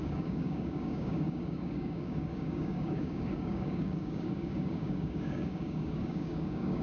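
Cabin noise of a Boeing 737-700 taxiing, heard over the wing: a steady low rumble from the jet engines at taxi power and the wheels rolling on the taxiway.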